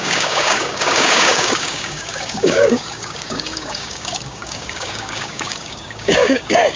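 River water splashing and trickling as a person is dipped into it, loudest a second or two in, then settling into a faint running trickle.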